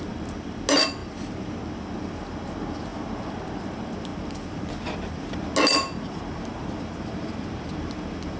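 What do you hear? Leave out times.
Metal spatula clinking against a small ceramic bowl of dumpling filling.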